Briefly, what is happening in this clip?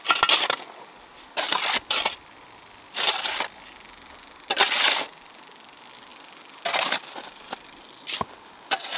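Steel shovels scraping and scooping into a pile of sand and cement being mixed dry.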